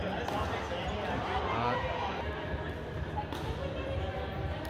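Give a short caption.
Pickleball play in a large gym: irregular sharp pops of paddles striking the plastic ball and the ball bouncing on the hardwood floor, echoing, over steady background chatter.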